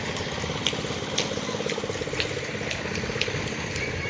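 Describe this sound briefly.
Engine in the pool's machine room running steadily at a low idle.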